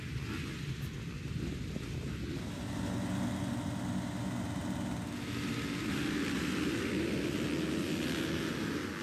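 Motocross bike engines running on the track, growing louder about two and a half seconds in.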